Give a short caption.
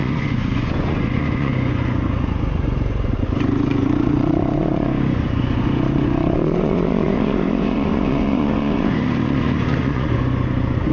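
An engine running steadily.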